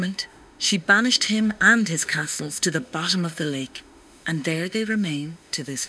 Lough gur, Co. Limerick, Ireland - Lough gur Visitor centre
In the newly refurbished visitor centre, audio guides are available with facts, stories and myths about the Lough Gur area.
County Limerick, Munster, Republic of Ireland